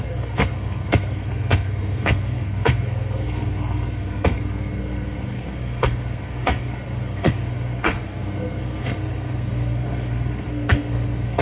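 Sharp knocks of a long wooden pole being rammed down into the earth at the foot of an upright post, pounding the ground: a run of six at about two a second, then scattered strokes, a pause of a few seconds, and three more near the end.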